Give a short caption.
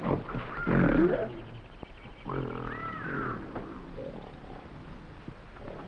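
Several wild-animal roars and calls on an old film soundtrack.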